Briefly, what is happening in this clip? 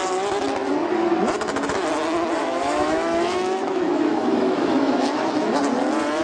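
Several Porsche 911 GT3 Cup race cars passing one after another, their flat-six engines overlapping, the pitch climbing as they accelerate and dropping back at each gear change.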